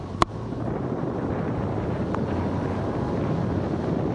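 Wind on the microphone of a roof-mounted 360 camera on a moving car, with tyre hiss on a wet road, growing louder about a second in. A single sharp click just before that is the loudest sound.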